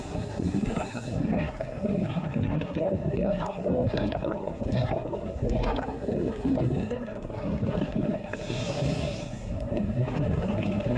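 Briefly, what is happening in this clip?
Scuba divers' regulator breathing heard underwater: muffled gurgling and bubbling.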